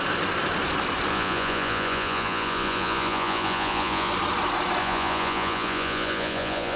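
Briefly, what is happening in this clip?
2008 Acura MDX's 3.7-litre VTEC V6 idling steadily, heard with the hood open.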